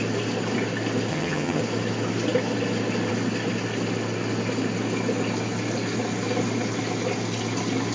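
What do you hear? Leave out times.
Steady rush and trickle of circulating water from saltwater aquarium filtration, with a constant low hum underneath.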